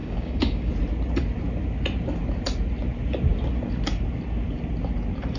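Close-miked chewing of a crispy fried chicken sandwich: scattered crunches and mouth clicks, about one a second, over a steady low hum.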